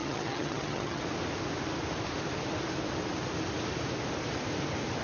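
Fast mountain-river water rushing and spilling over the bamboo slats of a traditional fish-trap weir: a steady, dense rush of white water.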